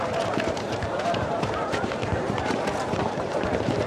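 Footsteps of several people walking on stone paving: many light, irregular steps, with a low murmur of crowd voices underneath.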